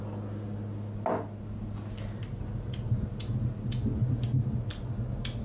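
Kitchenware being handled on a counter: one sharp knock about a second in, then a run of light clicks and taps, over a steady low hum.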